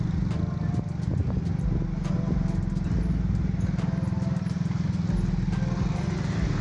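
Small motorcycle engine running steadily, a constant low drone.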